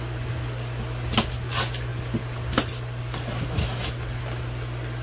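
Clear plastic stretch wrap crinkling and tearing as it is pulled off a large cardboard shipping box, with a few sharp rustles and bumps over a steady low hum.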